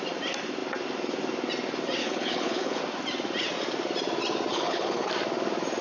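Outdoor ambience: a steady low hum with short, high chirping calls in the middle and a few sharp clicks, the loudest near the end.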